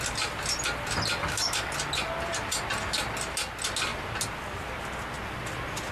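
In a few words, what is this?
mechanical clicking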